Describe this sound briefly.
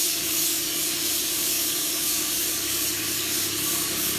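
Gravity-feed compressed-air spray gun hissing steadily as it sprays matte black paint onto a motorcycle fork leg, over a steady low hum.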